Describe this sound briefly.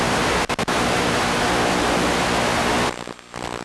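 Loud hiss of radio static from an analog FPV video receiver as the link breaks up.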